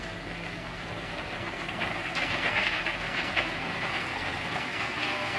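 Crushed stone sliding and rattling out of a raised dump semi-trailer body onto a pile, over the low steady run of the truck's diesel engine. The rattle swells about two and a half seconds in.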